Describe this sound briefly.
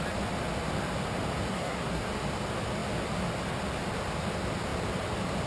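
Steady rushing noise in a private jet's cockpit in flight: airflow and engine noise, heaviest in the low range.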